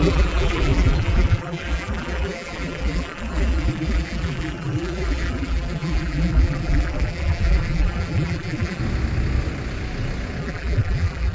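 Heavy tipper truck's diesel engine running as the truck moves slowly, a steady low rumble that swells about six and a half seconds in, eases, and rises again near the end.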